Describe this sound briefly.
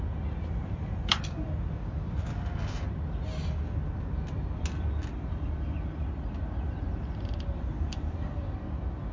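Steady low city background hum with a few scattered clicks.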